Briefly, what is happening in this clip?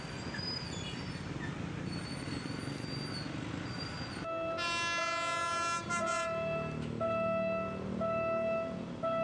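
Philippine National Railways diesel multiple unit sounding its horn in several long blasts over a pulsing warning tone as it nears a level crossing.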